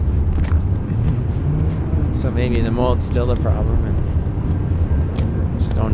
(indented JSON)
{
  "title": "Downtown, Calgary, AB, Canada - King Eddy - Tear it down",
  "date": "2012-04-09 10:11:00",
  "description": "This is my Village\nTomas Jonsson",
  "latitude": "51.04",
  "longitude": "-114.05",
  "altitude": "1044",
  "timezone": "America/Edmonton"
}